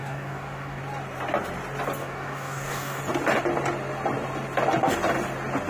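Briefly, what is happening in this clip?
Backhoe loader's diesel engine running steadily under hydraulic work.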